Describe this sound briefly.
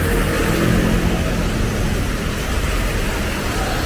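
City street traffic: a steady rumble of passing vehicles.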